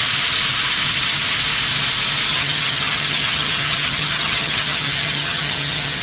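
Cola poured into a hot pan of oil, chicken wings and garlic, sizzling and bubbling hard at a steady boil, with a steady low hum underneath.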